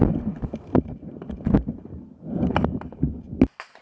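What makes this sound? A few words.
gunfire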